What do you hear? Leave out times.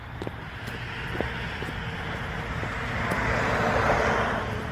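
Road traffic passing by.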